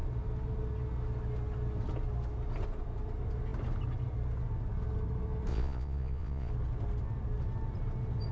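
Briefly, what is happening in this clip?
Concrete mixer truck's diesel engine heard from inside the cab, running with a steady low rumble as the truck rolls slowly, its pitch wavering a little now and then.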